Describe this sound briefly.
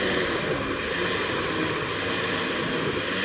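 Electric countertop blender running, its motor churning a jug of carrots into juice.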